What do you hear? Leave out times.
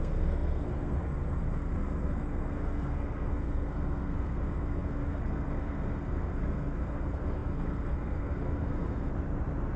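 Volvo FH460 truck's 13-litre straight-six diesel heard from inside the cab, running low and steady while the truck rolls to a stop and stands.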